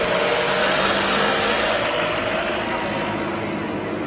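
Engine noise that swells about a second in and then slowly fades.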